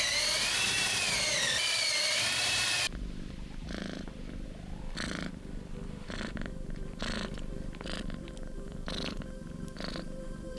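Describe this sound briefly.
Corded power tool running under load: a loud high whine whose pitch dips and recovers several times as it bites into the work.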